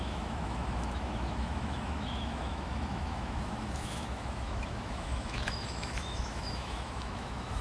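A small child's footsteps on a metal drainage grate, a few light, irregular taps over a steady low rumble.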